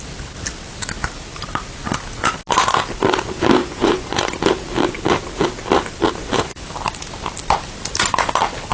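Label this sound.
chalk chewing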